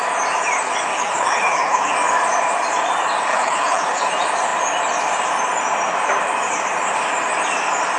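Distant freight train of hopper wagons rolling along the track, a steady rushing noise of wheels on rails, with small birds chirping over it.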